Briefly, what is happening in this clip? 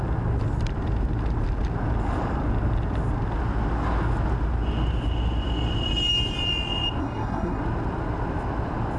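Steady low rumble of a car being driven, engine and tyre noise heard from inside the cabin through a dashcam microphone.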